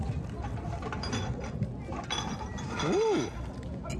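A man biting into and chewing a paper-wrapped fried arancino rice ball, with small clicks and crackles, then a rising-and-falling 'mmm' of enjoyment about three seconds in, the loudest sound.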